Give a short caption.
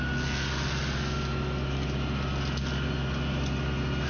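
Deere 60G's diesel engine running steadily under load with the Baumalight hydraulic brush mulcher head whining. The whine sags in pitch and recovers as the drum bites into brush, with scattered short cracks of wood being chewed.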